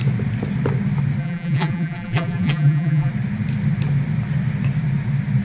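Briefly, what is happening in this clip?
Knife blade tapping on a plastic tray while spinach is chopped finely.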